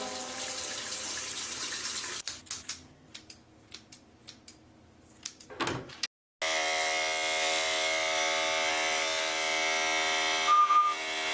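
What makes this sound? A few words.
beard trimmer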